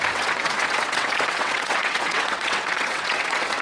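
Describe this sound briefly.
Concert audience applauding steadily at the close of a live solo violin piece.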